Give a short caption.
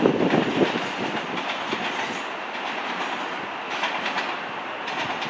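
Thameslink Class 700 electric multiple unit running along the line.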